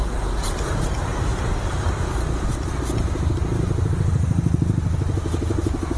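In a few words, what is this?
hand saw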